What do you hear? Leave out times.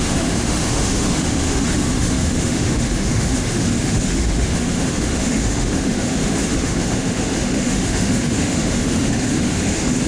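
A diesel locomotive hauling a container freight train approaches.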